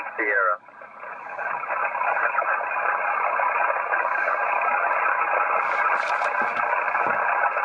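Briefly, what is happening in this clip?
Ham radio transceiver receiving on voice (SSB).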